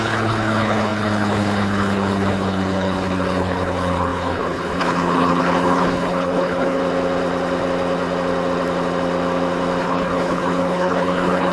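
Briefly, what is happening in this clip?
2021 Yamaha MT-09's three-cylinder engine running through its stock exhaust under way, over wind and tyre noise. The engine note slowly sags in pitch and is broken by several abrupt jumps in pitch.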